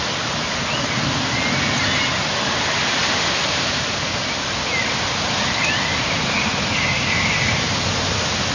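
Steady outdoor hiss with faint bird calls: a few short chirps scattered through it, the clearest ones a little after halfway.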